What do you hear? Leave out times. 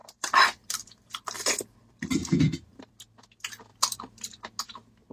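Eating fruit jelly from a plastic cup: slurping and chewing, mixed with scattered light clicks of a spoon against the cup.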